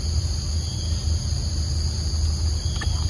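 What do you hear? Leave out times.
Steady, high-pitched chorus of insects buzzing without a break.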